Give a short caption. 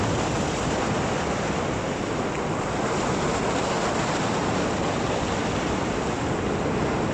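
Surf washing onto the beach.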